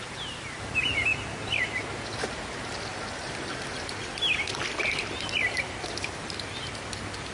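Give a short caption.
Songbird chirping in three short bouts of quick rising notes, over a low steady outdoor rumble.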